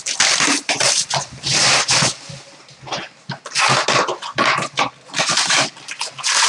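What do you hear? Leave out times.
Plastic wrap and trading-card pack wrappers crinkling and tearing as a hobby box is opened and its packs pulled out and ripped open.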